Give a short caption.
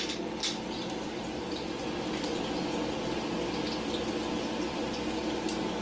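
Fish sizzling steadily in hot oil in a stainless saucepan over a gas burner.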